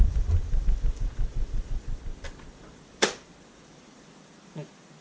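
Plastic parts of a metal detector being handled, clicking and rattling over a low rumble that fades out, then one sharp click about three seconds in.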